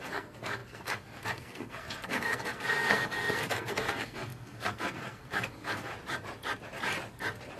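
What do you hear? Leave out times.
Epson WorkForce WF-5620 inkjet printer printing pages, its print head and paper feed working in a quick run of clicks and strokes.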